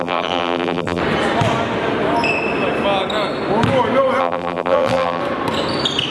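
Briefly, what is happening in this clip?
Basketball bouncing on a hardwood gym floor in dribbling drills, with sharp bounces at irregular spacing and people's voices going on alongside.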